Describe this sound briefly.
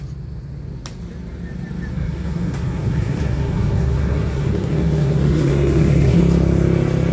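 Road vehicles passing one after another on a nearby road.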